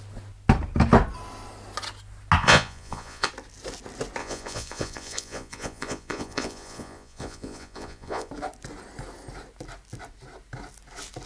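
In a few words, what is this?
frying pan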